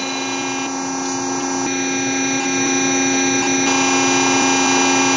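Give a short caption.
Linear friction welding machine just after a weld in construction-grade steel.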